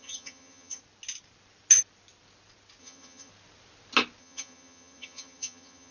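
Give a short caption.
Scattered light clicks and clinks of small metal parts being handled, about a dozen in all.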